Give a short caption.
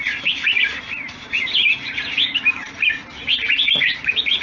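Caged red-whiskered bulbul singing: short, quick phrases of bright notes, repeated over and over with brief pauses. The keeper judges it a good voice with no faults.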